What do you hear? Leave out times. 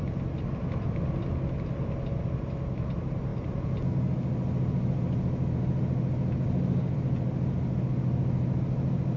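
Semi-truck's diesel engine and road noise heard from inside the cab while driving: a steady low drone.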